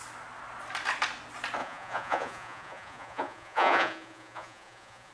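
A lathe is being started at slow speed, about 130 RPM: several clicks and knocks of its controls are worked. The loudest is a short clunk about three and a half seconds in, followed by a brief, faint low hum.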